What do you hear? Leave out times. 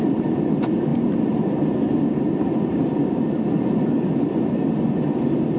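Steady cabin roar of an Airbus A320-214 in its climb: the CFM56-5B turbofans and the rush of air over the fuselage, heard from a window seat over the wing, with a faint steady whine on top.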